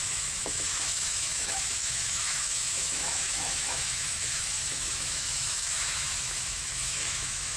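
Soaked sago pearls and boiled potato sizzling in a kadai with a steady hiss, stirred with a wooden spatula that scrapes and lightly taps the pan a few times.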